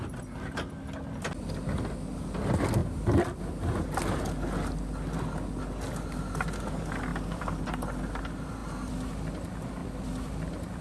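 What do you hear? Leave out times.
JCB backhoe loader's diesel engine running steadily while its bucket digs into river gravel and rocks.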